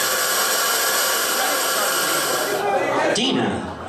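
A steady, loud hiss of static that starts abruptly and cuts off suddenly about three seconds in. A brief voice follows.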